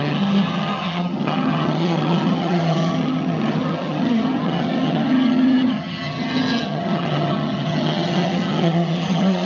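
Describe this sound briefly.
Rallycross race cars racing on a wet track, their engines revving up and down as they accelerate, shift gears and lift off through the corners, with several engines overlapping.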